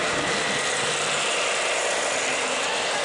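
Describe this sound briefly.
O-gauge model train cars rolling past close by: a steady whirring rumble of motor, gears and wheels on the three-rail track.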